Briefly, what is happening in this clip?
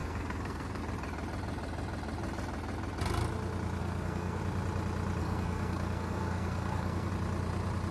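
Sonalika Sikandar DI 50 RX tractor's 52 hp diesel engine running steadily.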